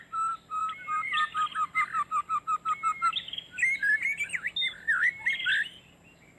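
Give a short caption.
Several songbirds singing and chirping at once.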